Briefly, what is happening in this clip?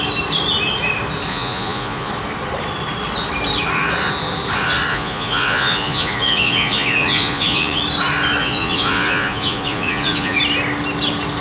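Many small birds chirping and singing at once, overlapping throughout.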